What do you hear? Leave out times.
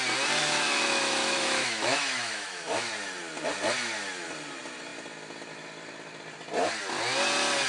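Gas chainsaw carving wood, its engine revving up and down again and again as it cuts.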